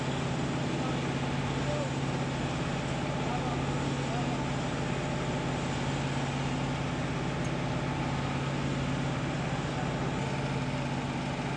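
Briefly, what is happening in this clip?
Steady engine hum from idling machinery on an airport apron, a constant low drone with a few fixed tones that does not change.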